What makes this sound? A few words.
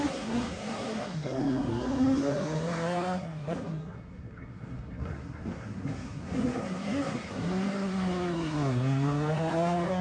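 car engine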